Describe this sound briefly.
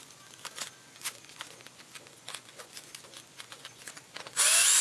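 Cordless electric screwdriver driving screws, in four short runs.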